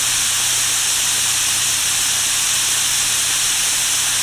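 Jet Central Rabbit SP 100-newton model turbine engine running at about 125,000 to 130,000 RPM, a steady hiss. The engine holds fairly stable here rather than surging.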